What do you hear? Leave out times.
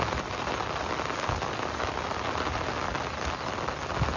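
Heavy rain falling steadily on standing floodwater: a dense, even hiss.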